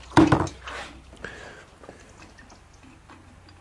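Metal clicks and clinks from a valve spring compressor and valve spring being worked on a cylinder head while the collets are fitted. One sharp clank about half a second in, then scattered light clicks.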